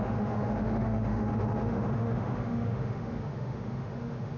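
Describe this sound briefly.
Steady low hum with a faint even hiss beneath it.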